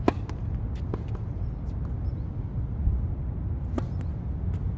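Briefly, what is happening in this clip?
Tennis ball rally on a hard court.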